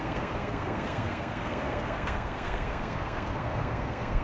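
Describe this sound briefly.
Wind buffeting the microphone with a low rumble, over a steady rushing hiss of wind and water.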